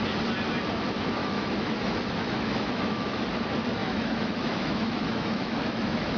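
Steady, loud factory machinery noise: an even rushing din with a low constant hum beneath it, cutting in abruptly just after the start.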